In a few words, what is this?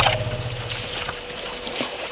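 animal call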